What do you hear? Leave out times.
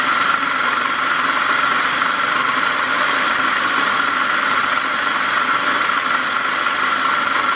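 Electric scooter's chain-drive motor spinning the raised rear wheel.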